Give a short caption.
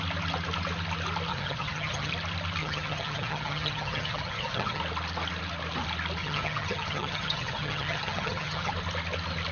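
A small brook trickling and splashing steadily over stones and a low cascade, with a steady low hum underneath.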